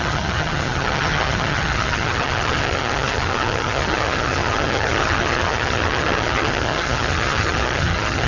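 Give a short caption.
Wind buffeting the microphone.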